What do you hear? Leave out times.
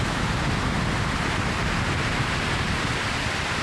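Ocean surf washing on a sandy beach, with wind buffeting the microphone: a steady, loud rushing noise with a rumbling low end.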